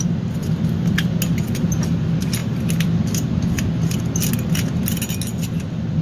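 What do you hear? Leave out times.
Small, sharp metallic clicks and scrapes of a thin metal pick working inside a lamp socket's threaded metal shell, scattered irregularly, over a steady low hum.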